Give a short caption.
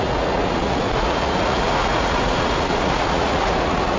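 Brushless electric motor and pusher propeller of an S800 foam flying wing in flight.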